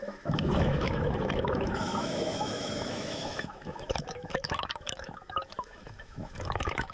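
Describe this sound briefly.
A scuba diver breathing through an Atomic regulator underwater: hissing inhalations alternate with low bubbling exhalations, about three breaths in all. Scattered small clicks and knocks come in the quieter middle stretch.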